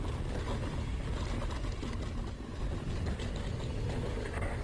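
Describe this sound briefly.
Wind buffeting the microphone along with the rattle and rumble of a mountain bike's tyres and frame at speed on a rough dirt descent, with occasional sharp knocks.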